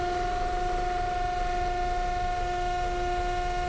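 Cordless drill running at a steady speed with a constant high whine, boring into the concrete parapet to fix a pipe clamp.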